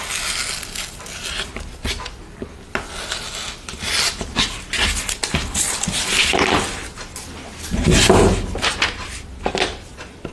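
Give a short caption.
Fabric and paper pattern pieces being handled and crinkled on a cutting table, with small clicks and knocks from tools being picked up and set down.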